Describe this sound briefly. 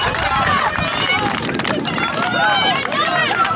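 Indistinct shouts and calls from several voices across an open soccer field.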